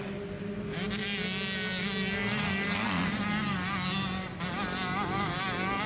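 Motocross bike engines running: one note wavers up and down repeatedly as the throttle is worked on the track, over a steadier engine note underneath.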